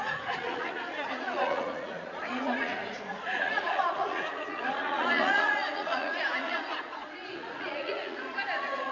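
Several women's voices talking over one another through microphones and a hall's speakers, with crowd chatter.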